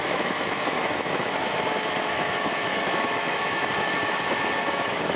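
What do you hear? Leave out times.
MV Agusta Rivale 800's three-cylinder engine running while the bike is ridden, under a dense rushing noise.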